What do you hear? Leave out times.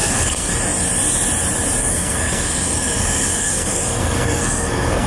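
Split-type air conditioner outdoor unit running steadily.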